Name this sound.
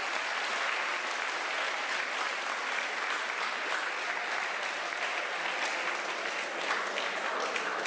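applause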